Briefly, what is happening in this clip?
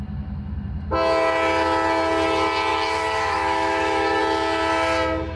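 CSX diesel freight locomotive pulling a long train out very slowly, its engine rumbling low.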